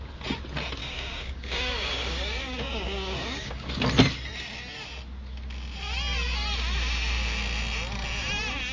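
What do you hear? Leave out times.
Large model tank's drive motors whining, their pitch rising and falling as the speed changes, with the tracks and running gear working over a step edge.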